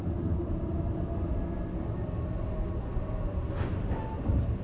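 Vekoma roller coaster train rolling along its steel track, a steady low rumble of wheels with a few faint thin tones from the wheels on the rails. A brief hiss sounds about four seconds in.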